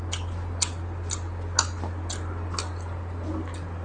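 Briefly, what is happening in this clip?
Close-up chewing of a chicken leg piece.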